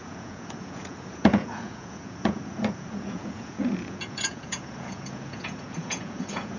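Metal bull-bar mounting bracket knocking and clinking against the underside of a pickup's front end as it is fitted by hand: a string of sharp knocks, the loudest about one and a half seconds in.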